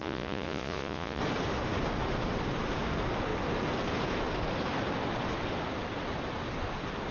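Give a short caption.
Ocean surf breaking and washing in among shoreline rocks: a steady, continuous rush of water.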